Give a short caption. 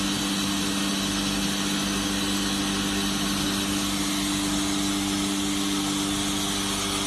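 Vacuum-suction gantry horizontal band saw running steadily as its blade cuts through a wide panel: a constant machine hum with a low tone under an even hiss of cutting.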